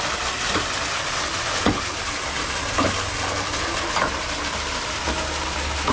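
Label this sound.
waterfall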